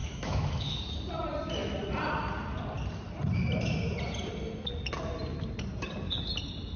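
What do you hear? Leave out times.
Badminton doubles rally on a wooden sports-hall court: sharp racket hits on the shuttlecock, shoes squeaking and stepping on the floor, all echoing in the large hall, with voices in the background.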